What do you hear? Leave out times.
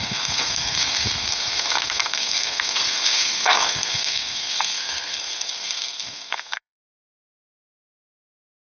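Outdoor ambience with a high, steady insect trill, a low hum and scattered clicks.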